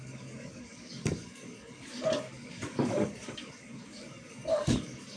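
QiYi stickerless speed cube being turned fast by hand: plastic layers clicking and clacking in short irregular bursts, a sharp click just over half a second in and the loudest clack about four and a half seconds in.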